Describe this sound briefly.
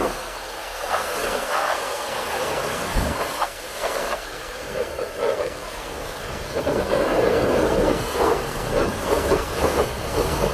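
High-pressure water jet from a pressure-washer lance rinsing a car's body panels: a steady hiss of spray.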